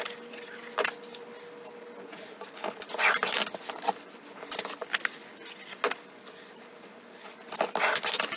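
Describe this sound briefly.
Sheets of cardstock being handled and pressed down on a tabletop: scattered light taps and paper rustles.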